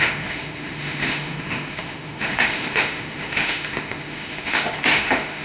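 Bubble wrap and plastic packaging crinkling and crackling under hands, with several short, sharper crackles, the loudest a little past four and a half seconds in.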